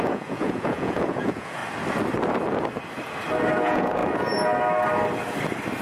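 Rumble of a freight train rolling by, with wind on the microphone. About halfway through, a locomotive air horn sounds a chord of several notes and holds it for nearly two seconds.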